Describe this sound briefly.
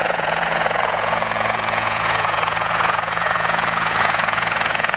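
Bell 412 twin-turbine helicopter flying low and close with a water bucket slung beneath: a steady rotor beat under a turbine whine that swells as it comes nearer.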